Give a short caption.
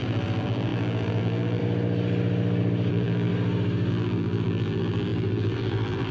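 Piston aircraft engine running steadily at a constant speed, an even, unbroken drone.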